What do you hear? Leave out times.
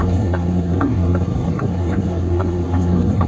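Steady low drone of a 2023 Scania R500's diesel engine and tyres, heard from inside the cab while driving in traffic.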